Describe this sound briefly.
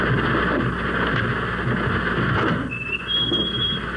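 Steady low electrical hum and hiss.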